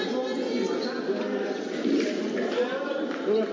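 Indistinct voices and chatter echoing in a large sports hall, with a couple of light knocks.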